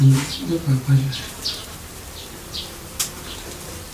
greenhouse, Estonian talk, insects buzzing
Järva County, Estonia